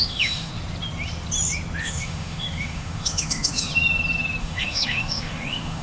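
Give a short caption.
Several songbirds chirping and singing in a tree in the morning: a busy mix of short high chirps, quick trills of evenly spaced notes and whistled slurs, some loud and close, others fainter. The low end is filtered out, so street traffic is barely heard.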